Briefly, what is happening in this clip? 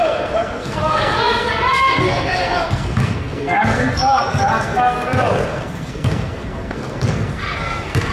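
A basketball being dribbled and bouncing on a gym floor, with people talking in the background throughout.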